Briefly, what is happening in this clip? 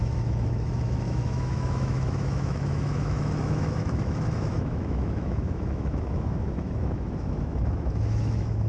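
Sprint car's V8 engine heard on board at high throttle, its note climbing slowly down each straight.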